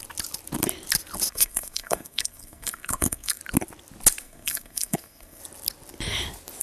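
Close-miked crunching and chewing of tanghulu: the hard glassy sugar shell on candied strawberries cracking between the teeth in irregular sharp crunches, with one especially loud crack a little past halfway.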